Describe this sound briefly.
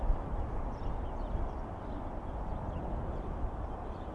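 Steady, even noise of distant road traffic crossing the Prince of Wales Bridge, heaviest in the low rumble. Faint, short, high bird chirps are scattered through it.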